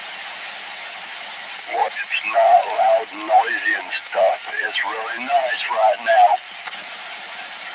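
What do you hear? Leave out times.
CB base station radio on AM channel 17 hissing with steady band static.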